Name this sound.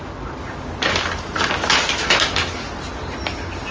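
paper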